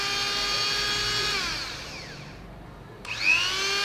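Electric rotary tool with a flexible shaft attachment running at full speed with a high whine. About one and a half seconds in it is switched off and winds down; about three seconds in it is switched on again, its whine rising as it spins up to speed.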